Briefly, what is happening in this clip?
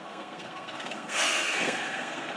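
Diesel locomotive engine running as the locomotive rolls slowly into the station.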